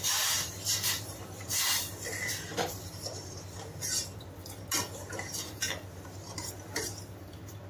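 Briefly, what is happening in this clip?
Metal spoon stirring sugar and water in a stainless steel saucepan, clinking and scraping irregularly against the pan.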